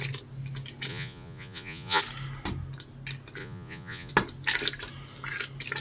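Thick persimmon-and-apple jam boiling and spitting in a stainless steel pot while a wooden spoon stirs it: faint, irregular soft pops and splats, over a steady low hum.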